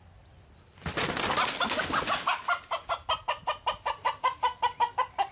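Country chicken squawking: a loud, noisy flurry about a second in, then a fast run of repeated squawks, about six a second, that stops abruptly near the end.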